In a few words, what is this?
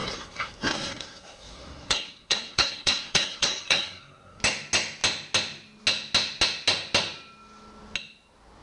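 metal knocking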